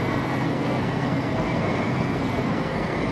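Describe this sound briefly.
Steady road and engine noise of a semi-truck driving at highway speed, with a faint steady whine above it.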